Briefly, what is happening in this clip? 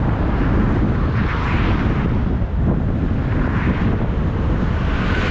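Car on the move in traffic: steady low road and engine rumble.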